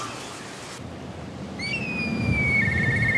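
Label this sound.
kite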